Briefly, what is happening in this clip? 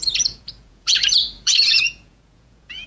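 Female European goldfinch in breeding condition calling, in short bursts of rapid, high-pitched twittering chirps with brief pauses between them. These are the calls that breeders play to cock goldfinches to bring them into breeding condition quickly.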